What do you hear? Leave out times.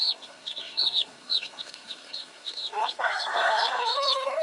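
A flock of chickens: a dense chorus of short high peeping calls.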